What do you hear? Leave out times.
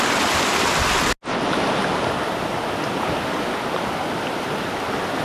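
Whitewater of a river rapid rushing around a kayak, growing louder as the boat runs through the rapid, with some wind buffeting the microphone.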